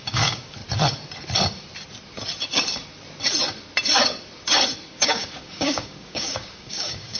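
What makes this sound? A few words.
hoof rasp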